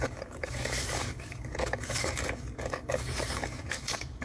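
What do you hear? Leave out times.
Loose garden soil crunching and crackling as a toy excavator's plastic bucket scrapes and scoops into a dirt mound. Irregular sharp clicks and taps are scattered throughout.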